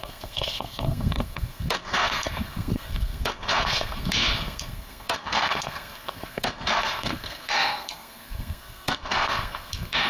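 Sig Sauer P232 pistol firing about six single shots at irregular intervals of one to two and a half seconds. Each shot is a sharp crack followed by a brief echo.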